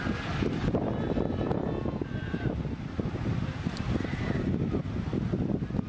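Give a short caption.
Wind noise buffeting the microphone outdoors.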